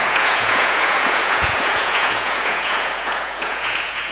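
Audience applauding, a dense steady clapping that begins to fade near the end.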